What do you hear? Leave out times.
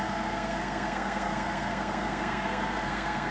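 Diesel engines of small construction machines running under load.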